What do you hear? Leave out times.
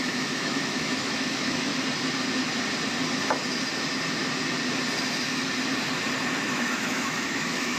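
Horizontal band sawmill running steadily as its blade cuts lengthwise through a large log: a constant machine hum with a steady high whine.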